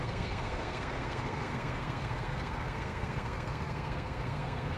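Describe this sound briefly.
Go-kart's single-cylinder four-stroke engine running at low, steady revs, heard up close from the driver's seat, with other karts' engines running nearby.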